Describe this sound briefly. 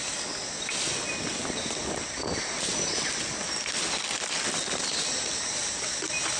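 Outdoor ambience dominated by a steady, high-pitched insect drone, with scattered sharp clicks and rustles.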